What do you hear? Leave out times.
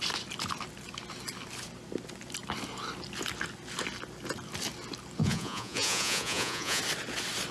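A man chewing a mouthful of Wendy's Triple Baconator bacon cheeseburger close to the microphone: quiet, irregular wet smacks and small crunchy clicks.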